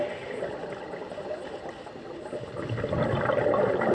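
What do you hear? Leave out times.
Scuba diver's regulator breathing underwater.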